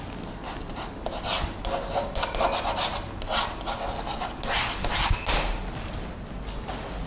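Chalk scratching on a blackboard in a run of short writing strokes, with the loudest strokes and a sharp tap about five seconds in as the answer is double-underlined.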